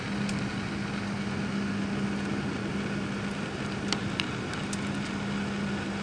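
A steady mechanical hum, like an idling engine, holding one low pitch over a constant hiss, with a few faint ticks scattered through it.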